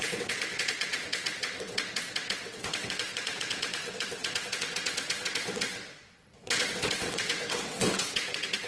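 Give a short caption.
1911 Underwood No. 5 manual typewriter. First come several separate knocks as paper is wound into the platen.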